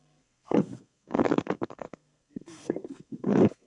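A voice coming through a video call in broken, choppy fragments: a few short bursts cutting in and out with dead silence between. The signs of a poor connection on the caller's line.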